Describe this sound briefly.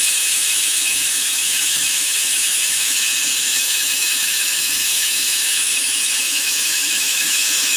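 Band sawmill running with its blade at a log.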